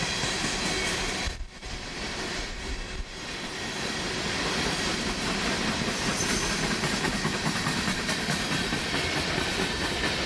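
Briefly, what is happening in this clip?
Empty coal hopper cars rolling past: a steady rumble of steel wheels on rail, with a rapid run of clicks and clanks as the wheels pass over the rail joints.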